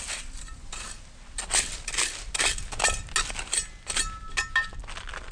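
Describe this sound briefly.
Small hand trowel digging into fine gravel: a quick, irregular run of scraping crunches as stones are scooped and tossed, with loose gravel rattling and clinking.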